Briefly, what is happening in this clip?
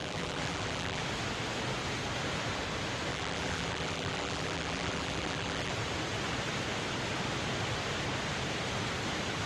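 Water pouring over a weir in full flood: a loud, steady, unbroken rush of falling water.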